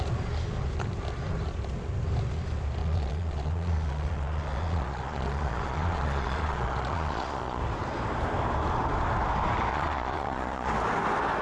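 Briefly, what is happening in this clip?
Wind rumble buffeting a GoPro Hero8's microphone while cycling on a road, with a few sharp clicks.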